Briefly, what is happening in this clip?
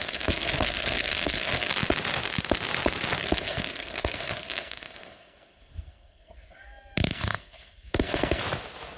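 Winda 'Wings of Fire' 30-shot, 500-gram firework cake firing gold brocade mines and breaks.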